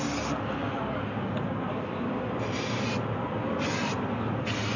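Aerosol can of high-temperature spray paint hissing in four short bursts, the first the longest, as it is sprayed inside a microwave oven's rusted cavity.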